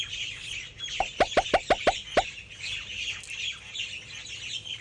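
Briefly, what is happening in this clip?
Background chorus of chirping birds.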